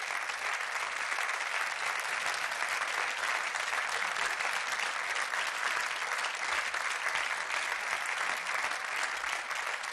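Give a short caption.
Audience applauding at the close of a stage performance.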